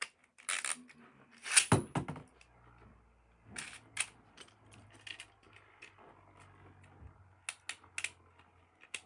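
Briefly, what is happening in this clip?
Irregular clicks, knocks and rustling right at the microphone, like handling noise from something rubbing and bumping against it.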